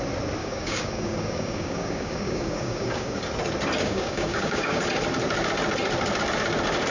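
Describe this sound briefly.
Old black sewing machine stitching fabric, running steadily with scattered sharp clicks.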